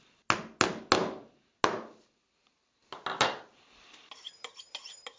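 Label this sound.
hammer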